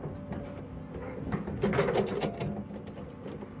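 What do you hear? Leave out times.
Tracked hydraulic excavator running steadily, with irregular clanks and knocks as its bucket works soil back into the trench.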